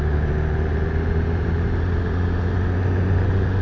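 BMW S1000RR inline-four engine running steadily at a cruise, with an even rush of wind and road noise.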